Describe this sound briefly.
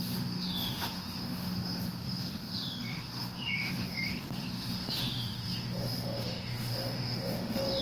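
Outdoor ambience: a steady high-pitched insect trill.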